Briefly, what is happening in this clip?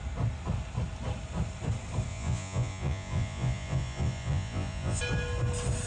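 Frisco 1630, a 2-8-0 steam locomotive, working a passenger train with a steady rhythm of exhaust chuffs that grows louder as it approaches.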